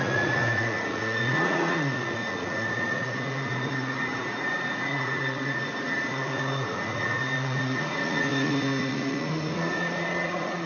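Sanitaire upright vacuum cleaner switched on: the motor starts suddenly and spins up within about half a second to a steady high whine, then runs as it is pushed over carpet, with a lower hum that shifts in pitch now and then.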